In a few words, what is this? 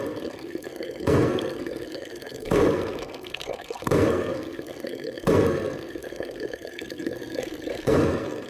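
wet cloth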